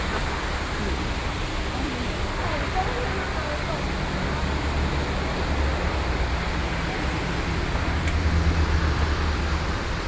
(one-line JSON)
{"title": "Beitou Library, Taipei City - Beitou Library", "date": "2012-10-26 15:31:00", "latitude": "25.14", "longitude": "121.51", "altitude": "26", "timezone": "Asia/Taipei"}